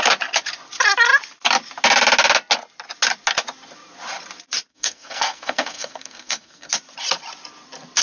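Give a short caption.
Pneumatic stapler firing and melamine drawer panels knocking and clattering as a drawer box is assembled: a string of sharp clicks and knocks.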